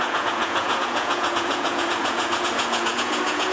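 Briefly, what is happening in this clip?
A 2-8-0 steam locomotive's whistle blown as a chord in several long blasts with short breaks between them. Under it is the steady rapid beat of the locomotive's working exhaust as it approaches.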